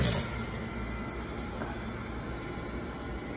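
A brief swishing rustle just after the start, then a steady low hum of room noise.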